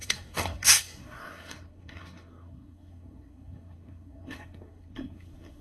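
Cap of a plastic Coca-Cola bottle twisted open: a few clicks as the seal breaks, then a sharp hiss of escaping carbonation about a second in. A few seconds later come faint sounds of drinking from the bottle.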